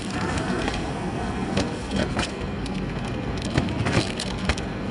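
Scattered light clicks and knocks of hands handling things, a few sharp ones near the start and around the middle and later part, over a steady background hum.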